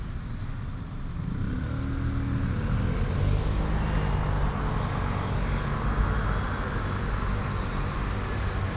Sec., Xinglong Rd., Zhubei City - traffic sound
traffic sound, the train runs through
Hsinchu County, Taiwan, 26 August 2017, 09:02